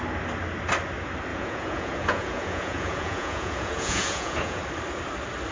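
Steady noise of heavy rain and a passenger train running, heard from inside the coach as it pulls into a station. Two sharp clicks come about a second apart early on, and a brief hiss follows about three and a half seconds in.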